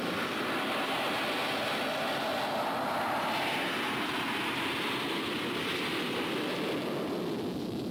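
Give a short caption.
Panavia Tornado's twin jet engines at full afterburner on a take-off run.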